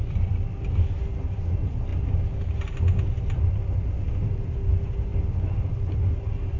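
Passenger train running along the track, heard from inside the carriage as a steady low rumble with a faint steady hum. A few faint clicks come about two and a half seconds in.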